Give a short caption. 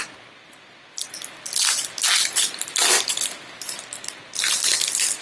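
Baseball card pack wrappers crinkling as packs are opened and the cards handled, in four clusters of sharp crackly bursts with short pauses between.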